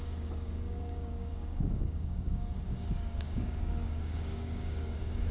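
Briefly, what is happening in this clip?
CASE crawler excavator's diesel engine running under load, with a steady whine over it, as it digs, swings and dumps a bucket of sand into a dump truck.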